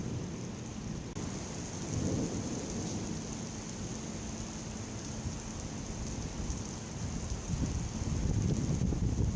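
Heavy rain pouring onto wet pavement in a thunderstorm, a steady hiss. Low rumbling of thunder swells about two seconds in and builds louder near the end.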